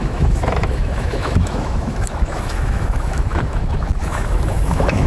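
Wind buffeting the microphone over choppy open water, with a few knocks of waves against the aluminium boat's hull as it rocks in the rollers.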